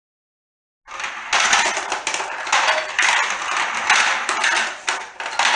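Plastic balls rolling up a toy roll-up arcade ball ramp and clattering into the scoring end, a continuous rattle with many quick clicks and knocks starting about a second in.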